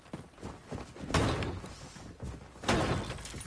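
Two heavy crashing blows against a wooden door or wall, about a second and a half apart, each with a splintering tail, after a few lighter knocks: the storehouse door being forced open.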